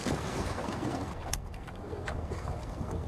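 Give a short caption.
Wind buffeting the microphone: a steady, uneven rushing with a deep rumble.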